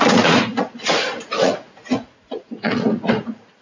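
Mafell KSS 300 saw and its track being fitted into a plastic Mafell MAX tool case: a run of irregular knocks, clicks and rattles of plastic and metal.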